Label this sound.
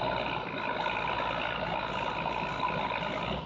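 tractor engine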